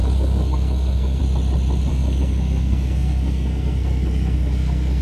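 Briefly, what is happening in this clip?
Caterpillar crawler dozer's diesel engine running steadily with a low drone and a rattle over it, growing louder as the machine comes close.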